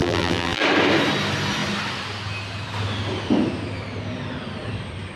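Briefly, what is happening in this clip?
Thin galvanized iron sheet being worked by hand: the sheet flexes and warbles.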